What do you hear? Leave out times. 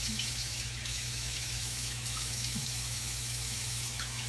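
Tap water running steadily into a bathroom sink while shaving lather is rinsed off a face.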